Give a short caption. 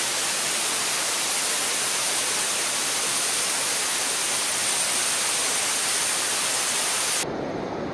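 Steady rush of a rocky rainforest stream's flowing water.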